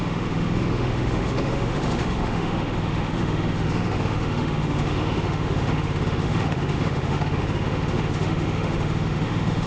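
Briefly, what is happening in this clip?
Ducati Multistrada motorcycle engine running at steady revs while riding slowly over a gravel dirt road, with a faint clatter of loose stones under the tyres.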